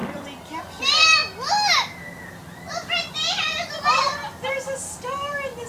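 Adults and children exclaiming and whooping excitedly at the total solar eclipse, with high, sliding cries that rise and fall, one steep rising-and-falling cry about one and a half seconds in.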